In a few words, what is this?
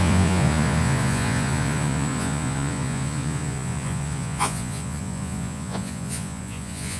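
engine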